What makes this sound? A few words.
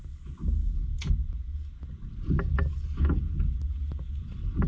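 boat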